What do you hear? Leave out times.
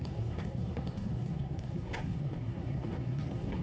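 Irregular light clicks and taps of a wrench against metal as it is fitted onto the drive-belt tensioner pulley of a Mazda Skyactiv engine, over a steady low hum.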